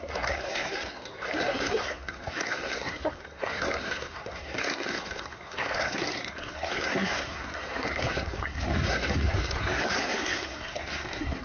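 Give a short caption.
Shallow water splashing and lapping in small, irregular splashes.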